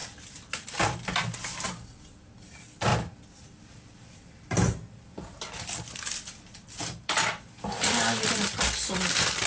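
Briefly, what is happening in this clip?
A stainless steel saucepan and kitchen things knocking on a worktop: a handful of sharp knocks and clatters.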